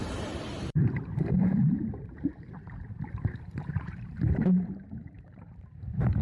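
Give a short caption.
Sea surf washing and hissing at the shoreline.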